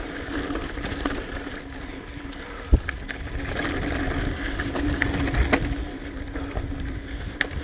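Mountain bike riding over dry dirt singletrack: a steady rumble of tyres and wind noise on the microphone, with scattered rattles and clicks from the bike over bumps. A sharp knock comes about two and a half seconds in.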